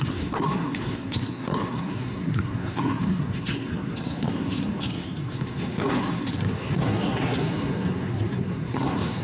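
Tennis ball hit back and forth by racquets in a rally, a sharp pop about every second or so, with the ball's bounces on the hard court between strokes over a low crowd murmur.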